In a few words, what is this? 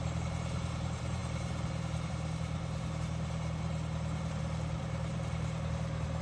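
tractor engine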